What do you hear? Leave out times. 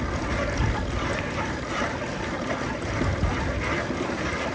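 Steady rushing noise of riding a bicycle: tyres rolling on pavement and air moving past the microphone.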